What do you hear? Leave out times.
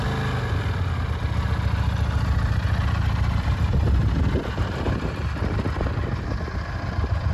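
2010 Buell 1125R's Rotax 1125 cc 72-degree V-twin idling through its standard exhaust.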